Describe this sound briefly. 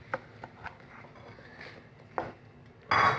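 A utensil stirring a thick chocolate cream in a bowl, giving scattered light clicks and knocks against the bowl.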